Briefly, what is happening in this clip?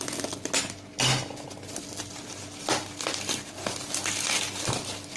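Plastic bubble wrap crinkling and tearing as it is cut with a utility knife and pulled off a keyboard box, with many small irregular clicks and crackles.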